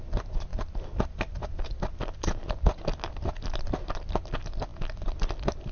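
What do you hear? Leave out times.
Close-miked chewing of a thick sandwich cookie with a soft filling: steady munching with crunches and many small, irregular mouth clicks.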